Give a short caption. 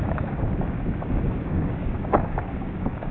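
Aftermath of a heavy rifle bullet striking bricks: grit and brick fragments pattering down as scattered small ticks over a low rumble that fades steadily.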